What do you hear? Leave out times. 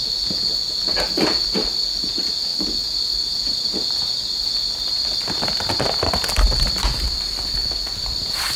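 Steady high-pitched chirring of insects.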